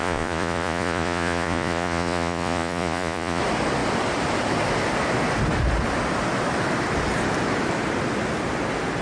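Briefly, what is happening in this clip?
Steady, even rushing of the Niagara River's white-water rapids below the gorge trail.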